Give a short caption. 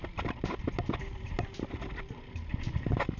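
Mountain bike rattling and clattering as it rolls down a bare granite rock slab, with many irregular sharp knocks over a steady low rumble.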